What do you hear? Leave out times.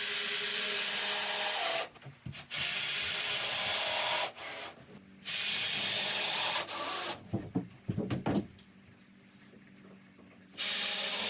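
Power drill driving screws through 7/16-inch OSB floor sheets into attic floor joists.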